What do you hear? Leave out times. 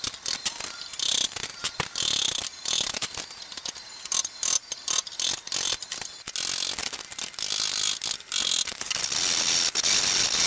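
Hand saw cutting into a wooden beam in steady back-and-forth strokes, with a few short pauses.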